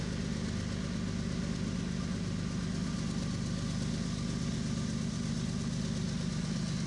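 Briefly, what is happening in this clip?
Diesel locomotive engines running steadily, a loud, unbroken low engine drone.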